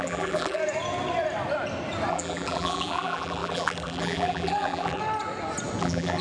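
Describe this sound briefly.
Basketball game on a hardwood gym floor: the ball dribbling and bouncing, with players and spectators calling out indistinctly, echoing in the large hall.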